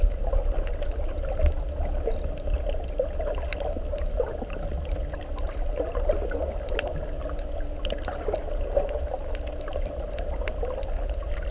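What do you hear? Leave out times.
Muffled underwater sound picked up by a submerged camera: a steady water rumble and hum with scattered sharp clicks and a few swells of gurgling.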